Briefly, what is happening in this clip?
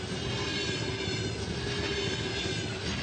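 Double-deck passenger coaches of a fast train passing close by: a steady, loud rumble of wheels on the rails, with a steady high ringing tone above it.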